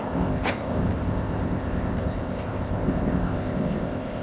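City street ambience: a steady low rumble of traffic, with one sharp click a little over half a second in.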